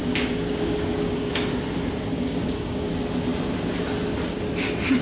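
Steady low drone of a passenger ferry's engines, with a constant hum, and two sharp knocks about four and a half seconds in.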